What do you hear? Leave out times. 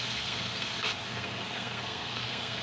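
Chopped tomatoes and red onions sizzling in a metal frying pan, stirred with a metal spatula that scrapes and knocks against the pan.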